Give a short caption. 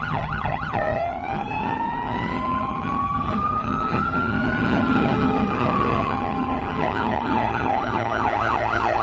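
Several fire engine sirens sounding at once as a column of fire trucks passes.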